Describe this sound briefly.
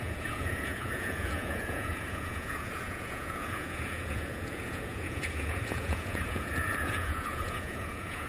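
Skateboard wheels rolling on asphalt: a steady low rumble with a few sharp clicks from cracks and seams in the pavement.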